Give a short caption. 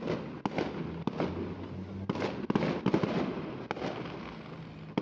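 Fireworks salute bursting overhead.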